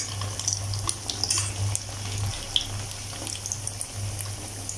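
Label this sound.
frying food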